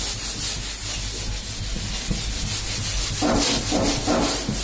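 Whiteboard eraser wiping marker writing off a whiteboard in a run of rubbing strokes, louder about three and a half seconds in.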